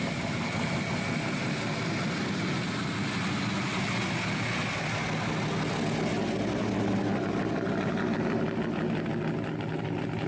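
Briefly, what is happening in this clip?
Engine of a lowered, hot-rodded 1970s Ford pickup, its intake poking through the hood, running steadily at low speed as the truck creeps past.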